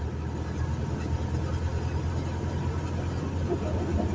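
Steady low rumble of a vehicle driving along a paved road: engine and tyre noise heard from inside the moving vehicle.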